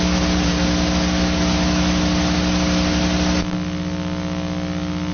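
Steady electrical mains hum with hiss over a blank recording. About three and a half seconds in there is a single click, and after it the hiss drops while the hum carries on.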